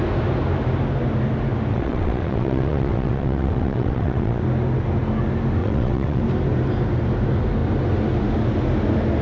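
Dirt late model race car engines running loudly and steadily, a constant low engine drone without clear revving.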